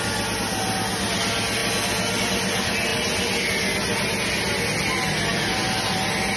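Air-powered spray gun hissing as it sprays epoxy primer, over the steady drone of the air compressor that feeds it.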